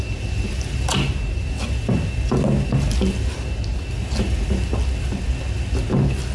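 Slime being kneaded and squeezed by a child's hands in a glass baking dish: irregular soft squelches and pops, with the odd tap of hands or slime against the glass, about seven in all.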